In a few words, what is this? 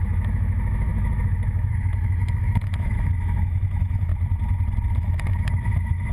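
motorcycle engine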